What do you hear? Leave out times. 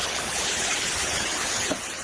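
Waterfall: the steady rush of falling water.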